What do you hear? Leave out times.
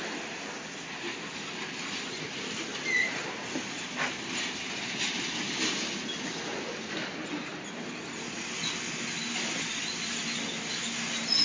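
Freight train passing close by on a bridge: steel wheels rumbling and clacking over the rail joints.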